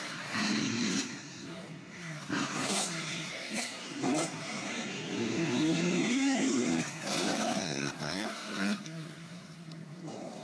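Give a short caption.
Motocross dirt bike engines revving hard and backing off, the pitch climbing and falling again and again as they ride up and over jumps. The sound changes suddenly several times as one bike's run gives way to another's.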